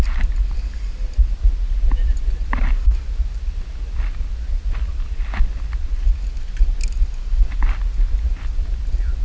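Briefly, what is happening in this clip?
Low rumble of wind on a helmet-mounted camera's microphone. Over it come scattered short scuffs and clicks as a climber's hands and gear move on sandstone, and a few brief vocal sounds from the climber.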